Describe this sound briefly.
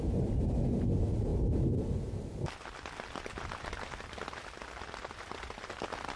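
Thunder rumbling continuously.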